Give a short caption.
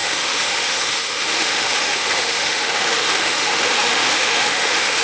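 Sikorsky S-61 helicopter running on the ground, its twin turboshaft engines and turning main rotor making a loud, steady noise.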